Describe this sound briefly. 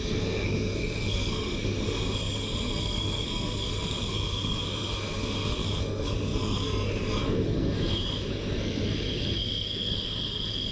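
Electric blower running steadily, its motor whining high over a low hum as air rushes out through its hose and the paint spray gun held against it.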